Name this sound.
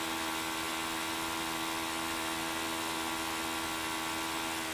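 model engine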